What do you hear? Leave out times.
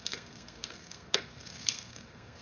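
Metal spoon scooping and stirring dry rolled oats in a bowl: the flakes rustle and the spoon clicks and scrapes against the bowl in scattered short bursts.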